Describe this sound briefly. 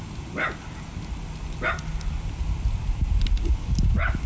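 Dogs barking.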